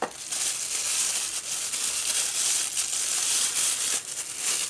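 Thin clear plastic wrapping crinkling and rustling continuously as it is handled and pulled off a screwdriver, with many small crackles and clicks.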